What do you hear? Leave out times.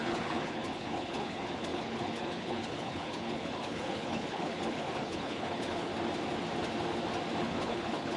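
Rhaetian Railway Ge 6/6 I 'Crocodile' electric locomotive running steadily along narrow-gauge track: continuous wheel-on-rail running noise with a steady hum underneath.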